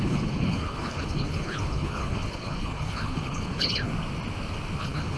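European goldfinches calling: short, faint chirps scattered through, with a brief louder burst of twittering about four seconds in, over a low steady background rumble.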